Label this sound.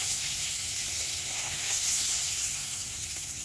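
frying food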